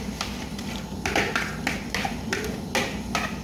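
Irregular sharp clicks and light taps from cookware, a few a second, as whipped egg foam is scraped from one pot into another, over a low steady hum.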